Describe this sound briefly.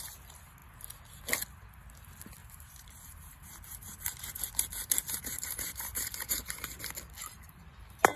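Hands handling and tearing apart raw stone bass pieces on a wooden cutting board: soft tearing and rustling with scattered sharp knocks.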